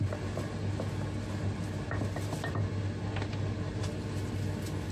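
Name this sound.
kitchen utensils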